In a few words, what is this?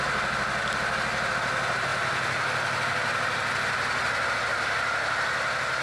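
motorcycle engine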